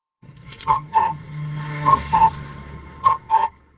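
Three pairs of short two-note whistles, the second note of each pair a little lower, spaced about a second apart over a low steady hum.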